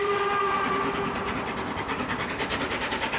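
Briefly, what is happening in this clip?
Steam locomotive Royal Scot No. 46100, a three-cylinder LMS 4-6-0, working a train, with a steady running noise.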